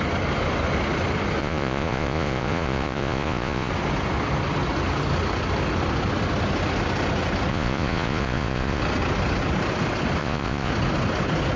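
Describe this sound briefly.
Parked fire trucks' diesel engines running steadily.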